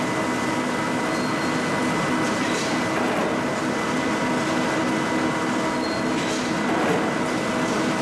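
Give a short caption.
Cold-rolled ribbed steel bar production line running: a steady mechanical drone with several fixed hums and a high whine.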